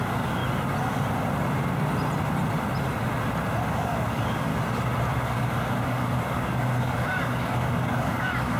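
Outdoor background: a steady low hum with faint, short bird chirps now and then, a few of them close together near the end.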